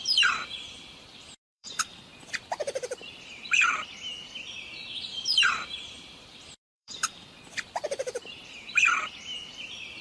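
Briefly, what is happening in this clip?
Elephant calves calling: three drawn-out calls.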